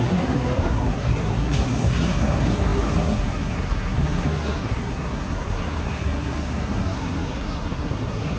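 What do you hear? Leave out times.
Town street ambience: a steady wash of passing traffic with low rumbles swelling and fading as vehicles go by, and short bird chirps now and then.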